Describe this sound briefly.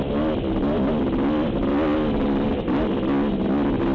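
Honda CR500 two-stroke dirt bike engine revving hard on a dusty climb, its pitch rising and falling with the throttle.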